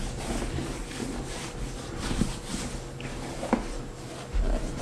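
Bare hand rubbing wax boot grease into a leather work boot: soft, uneven rubbing and scuffing, with a couple of light clicks and a low bump near the end as the boot is handled.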